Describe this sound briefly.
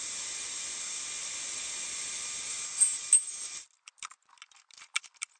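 Paulimot mini lathe running under power while turning a rod.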